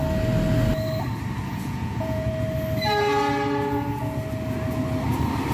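Level-crossing warning alarm alternating between two tones about once a second, over the low rumble of an approaching CC206 diesel-electric locomotive. About two and a half seconds in, the locomotive sounds its horn, a multi-tone chord held for about a second.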